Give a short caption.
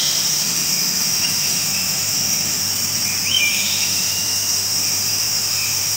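Insects trilling in a steady, high-pitched chorus.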